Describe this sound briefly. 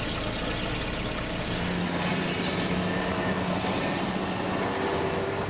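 Heavy vehicle engine running steadily, its pitch rising and falling several times as it speeds up and slows.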